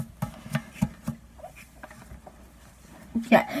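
A few faint clicks and taps of small objects being handled in the first second or so, then near quiet; a child says "yeah" near the end.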